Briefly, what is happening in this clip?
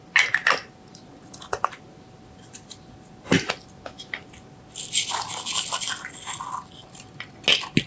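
Small plastic pots of glitter and sequins being handled and emptied out: sharp plastic clicks and taps.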